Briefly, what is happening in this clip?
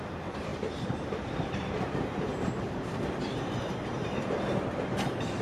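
R142 subway train running past on the tracks, a continuous rumble with repeated clacks of the wheels over the rails.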